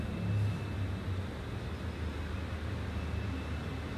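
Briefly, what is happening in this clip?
A low, steady rumbling roar with a hiss over it, swelling gradually louder.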